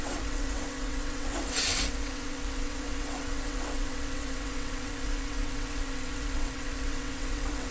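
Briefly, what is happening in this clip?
Room tone with a steady electrical hum of several held tones, broken by a few faint clicks and three brief soft hisses.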